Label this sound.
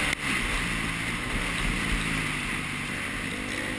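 dirt bike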